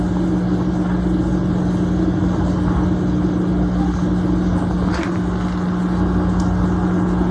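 Steady low mechanical hum, with one faint click about five seconds in.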